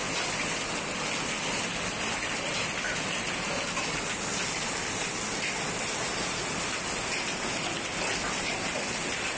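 Heavy rain mixed with hail pouring down steadily, with scattered sharp ticks of hailstones striking hard surfaces.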